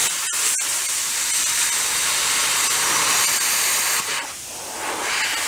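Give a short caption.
Handheld plasma cutter cutting through the steel of a backhoe thumb, a loud steady hiss from start to finish.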